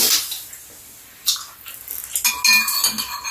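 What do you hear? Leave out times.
Metal spoons clinking and scraping against ceramic bowls as two people eat, in scattered sharp taps with a few louder clinks.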